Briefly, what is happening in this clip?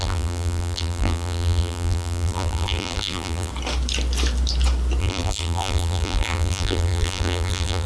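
Close-miked chewing and wet mouth sounds of eating crab and lobster in thick gravy, with many crunches and clicks as shell pieces are bitten and sucked.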